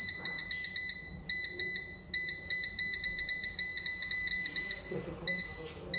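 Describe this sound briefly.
Crown Xavier 5.6 kW hybrid inverter's touch-panel beeper sounding a high-pitched beep in long runs of rapid repeated beeps with brief breaks, as the up key is held to step the battery cut-off voltage setting upward.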